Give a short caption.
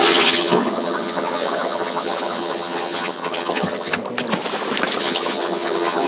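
Turkey curry bubbling and sizzling in an uncovered iron kadai over a wood fire: a steady hiss, broken by a few sharp knocks, the first as the metal plate lid comes off.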